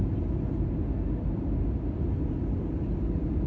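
Steady cabin noise inside an Airbus A320 on its approach to land: a low, even rumble of the jet engines and the airflow past the fuselage.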